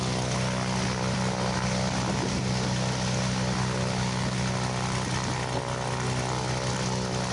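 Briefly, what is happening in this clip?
Propeller aircraft engine running steadily with an even, droning tone.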